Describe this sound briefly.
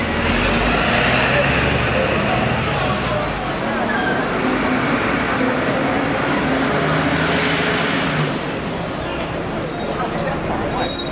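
Busy city street traffic: buses and other vehicles running, with hisses of air brakes, under the chatter of a crowd.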